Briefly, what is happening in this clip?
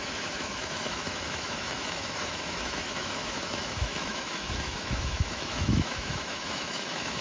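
Handheld sparklers fizzing with a steady hiss, broken by a few low knocks.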